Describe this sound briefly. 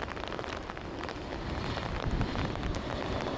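Heavy rain falling, a dense crackle throughout. Under it.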